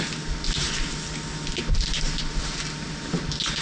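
Hands pressing and rubbing a black foam sleeve onto a drain fitting on a plastic cooler: soft squishing and rubbing with scattered light clicks, and a dull knock about two seconds in.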